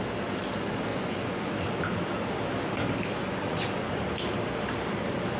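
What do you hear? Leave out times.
Eating by hand: fingers squishing and mixing rice and dal on a steel plate, and chewing, heard as scattered soft clicks and smacks over a steady hiss.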